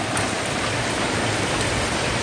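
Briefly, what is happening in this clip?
Steady heavy rain falling outside, an even hiss.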